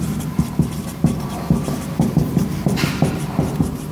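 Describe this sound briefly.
Marker pen writing on a whiteboard: a faint run of short, irregular strokes and taps as a line of an equation is written out.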